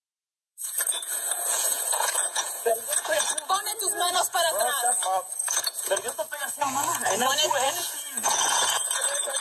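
Police body-camera audio starting about half a second in: unintelligible voices of people in a scuffle on the ground, over clinking and rustling of gear, with a low hum from the camera's recording. The sound cuts out briefly near the end.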